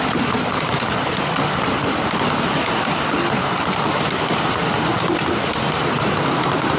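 Miniature-railway ride-on passenger carriages rolling along the track: a steady rumble with many irregular sharp clicks and clacks of the wheels on the rails, several a second.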